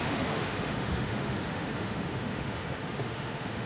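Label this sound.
dam spillway water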